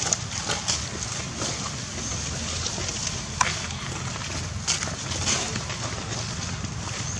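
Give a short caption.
Dry leaf litter crackling and rustling in short irregular clicks as macaques walk over it.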